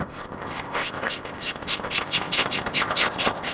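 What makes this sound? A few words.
ratchet wrench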